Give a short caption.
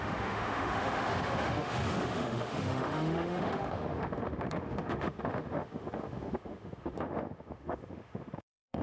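Car engines and tyre noise of street traffic, with engine note rising as cars accelerate, and wind buffeting the microphone.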